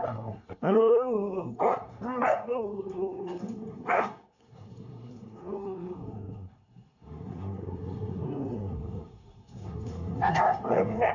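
Siberian huskies vocalizing in husky 'talk': pitched yowling calls that bend up and down, then growling as two of them play-fight. A burst of loud barks and yips comes about ten and a half seconds in, and a long held howl follows near the end.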